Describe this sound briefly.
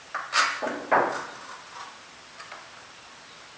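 Razor blade cutting a window into an empty milk carton, a scatter of small clicks and scrapes as the blade goes into the carton and the carton is turned in the hands.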